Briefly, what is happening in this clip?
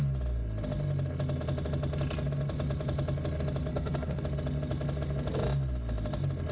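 A 50cc two-stroke automatic mini trail bike engine being revved in repeated throttle blips, its pitch rising and falling.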